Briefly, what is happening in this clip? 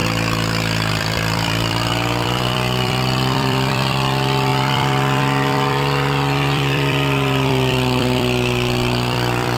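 New Holland 3630 tractor's three-cylinder diesel engine running hard under pulling load, a steady, unbroken drone.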